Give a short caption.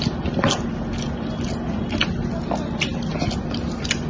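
A man chewing food.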